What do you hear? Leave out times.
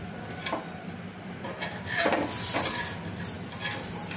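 Steel tongs clinking and scraping on an iron tawa and a plate as crisp stuffed rotis are lifted off the griddle: a handful of sharp clicks.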